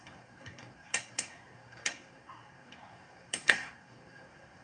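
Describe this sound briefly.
Metal spoon clinking against a stainless steel pan while stirring: about ten sharp taps at irregular intervals.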